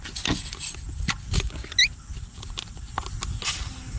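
Small metallic clicks and scrapes of a screwdriver turning the brass bleeder screw on a Duramax LB7 fuel filter head. Near the end comes a short hiss of trapped air escaping, a sign that the fuel system is air-locked and has lost its prime.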